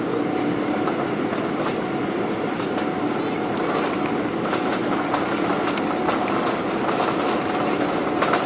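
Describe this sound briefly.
An airliner's jet engines spooling up to takeoff thrust, heard inside the cabin.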